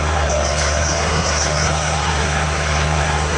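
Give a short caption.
Engine of an earth-moving machine running steadily under load while pushing out trees and dirt, with a higher whine over it and a few sharp clanks.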